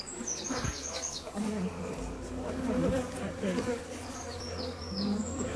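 Honeybees buzzing around an open hive, a steady hum with a few soft knocks. A bird in the background sings three short runs of quick, high, falling notes.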